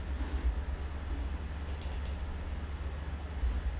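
A quick run of about four sharp computer clicks about two seconds in, over a low steady hum.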